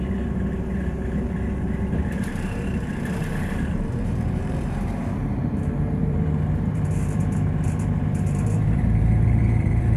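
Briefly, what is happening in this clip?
Underfloor diesel engine of a Class 172 DMU with ZF Ecomat transmission, heard from inside the carriage.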